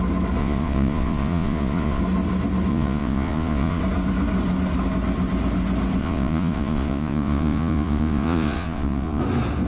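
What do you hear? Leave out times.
GM 604 crate small-block V8 in a Dirt Late Model race car idling steadily, freshly started after sitting unused for a couple of weeks.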